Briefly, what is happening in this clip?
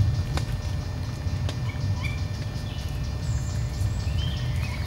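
Small woodland birds chirping and calling in short, scattered notes over a steady low rumble.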